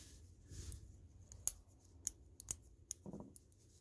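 A small carabiner and screwdriver being handled, with four or five sharp little metal clicks about half a second apart.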